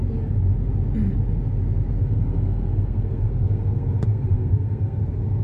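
Steady low rumble of a car's engine and tyres heard from inside the cabin while driving at road speed.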